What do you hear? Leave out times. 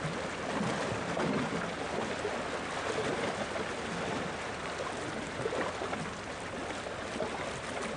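Gentle ocean waves washing and lapping on the shore: a steady wash of water with small splashes.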